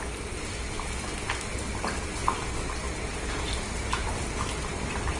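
Water boiling in a small stainless-steel saucepan on a gas burner: scattered small bubble pops, a few a second, over a steady low rumble.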